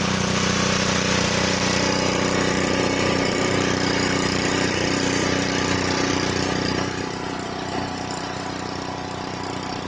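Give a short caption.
Honda GCV160 single-cylinder overhead-cam engine on a Ryobi 3000 PSI pressure washer running steadily just after being pull-started.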